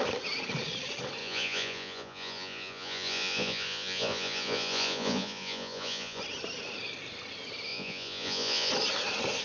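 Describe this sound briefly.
Radio-controlled monster trucks racing on dirt, their motors and gears whining and rising and falling in pitch with the throttle. Several sharp knocks are scattered through, fitting the trucks landing off the jumps.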